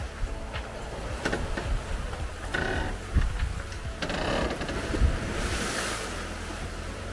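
Wind buffeting the microphone over the rush and wash of sea water along the hull of a Lagoon 46 sailing catamaran under way.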